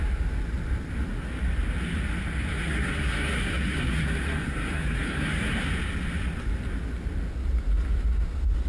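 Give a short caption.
Skis sliding and scraping over packed snow, a steady hiss, with wind rumbling on the microphone.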